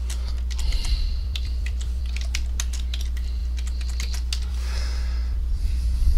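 Typing on a computer keyboard: a run of irregular key clicks over a faint steady low hum.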